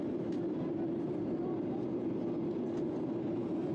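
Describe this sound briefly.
Steady cabin drone of a Boeing 737-800 in cruise, the rush of air and the hum of its CFM56 jet engines heard from inside the cabin.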